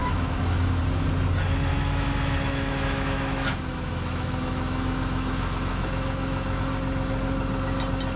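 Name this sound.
truck engine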